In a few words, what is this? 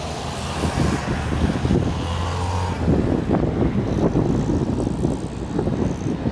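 trolleybus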